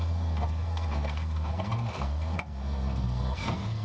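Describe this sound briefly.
Turbocharged 16-valve Seat Ibiza stock car engine heard from inside the stripped cabin, its revs rising and falling over and over as the car is driven hard on a dirt track. Many short knocks and rattles run through it.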